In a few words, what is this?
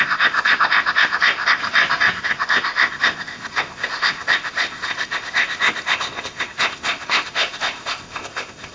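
scratch-off ticket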